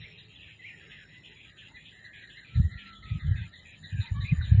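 Rural outdoor ambience: birds chirping over a steady high hiss. From about two and a half seconds in, uneven low rumbles of wind on the microphone grow louder.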